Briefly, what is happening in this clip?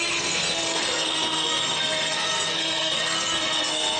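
Milwaukee M18 cordless track saw running steadily through a cut in a wooden slab along its guide rail.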